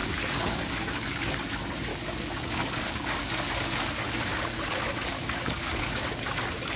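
Steady splashing and bubbling of water from the aeration boils in a lined shrimp pond.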